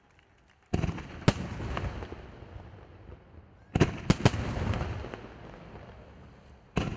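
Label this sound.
fireworks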